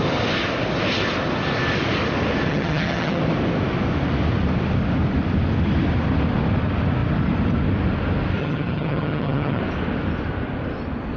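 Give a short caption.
Airliner's engines spooling up for takeoff.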